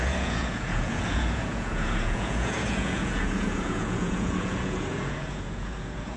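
A van driving slowly past close by: engine and tyre noise that is loudest for the first few seconds and fades after about five seconds as it moves away.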